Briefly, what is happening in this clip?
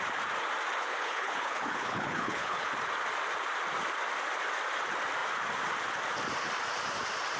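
Shallow river water rushing steadily over stones, with a few brief low bumps.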